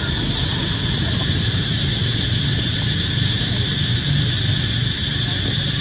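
A steady, high-pitched insect drone holds unbroken throughout, over a low rumble. A faint short chirp sounds right at the start and another near the end.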